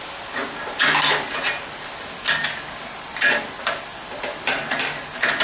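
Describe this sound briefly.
Irregular small metallic clicks and taps, about a dozen.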